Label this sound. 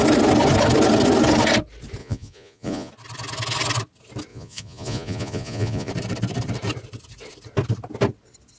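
sanding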